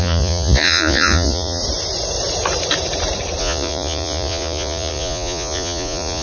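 A person coughs twice in quick succession about a second in, over a faint steady background with a few light clicks.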